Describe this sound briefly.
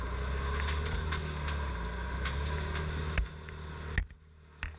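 Heavy machine's diesel engine running steadily, heard from inside its screened cab.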